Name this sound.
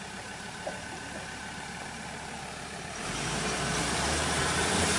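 pickup engine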